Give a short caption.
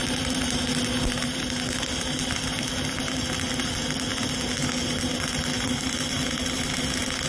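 Flux-cored arc welding arc crackling and sizzling steadily with CO2 shielding, laying the seventh pass.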